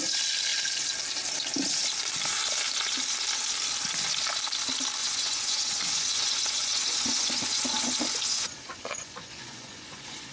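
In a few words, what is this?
cooking pots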